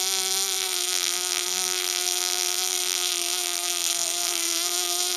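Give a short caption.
AE 0.1cc model diesel, a tiny two-stroke fitted with a prototype throttle carburettor, running at high speed.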